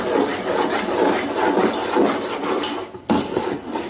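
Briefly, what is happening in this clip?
Metal spoon stirring rice flour into thick, hot jaggery syrup in an aluminium pot: fast, continuous scraping and rubbing strokes against the pot.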